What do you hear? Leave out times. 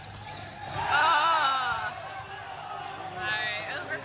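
Volleyball rally on a gym court, ringing in the large hall: sneakers squeaking on the floor, the ball being hit, and players and spectators calling out.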